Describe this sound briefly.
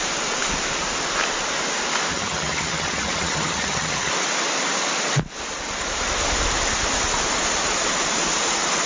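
Steady rush of water running through a rocky gorge.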